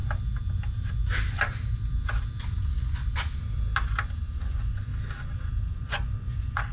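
Scattered light clicks and knocks at irregular intervals over a steady low rumble.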